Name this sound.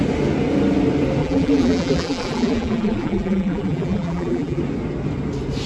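wood chipper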